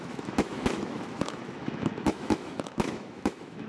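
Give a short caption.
Firework barrage cake (Primed Pyrotechnics Roll the Dice) firing without a break.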